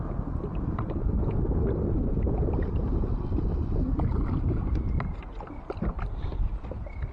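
Water lapping and splashing around a small fishing boat on choppy water, with a few sharp knocks, the loudest about five seconds in.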